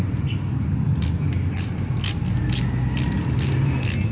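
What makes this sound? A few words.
ratchet wrench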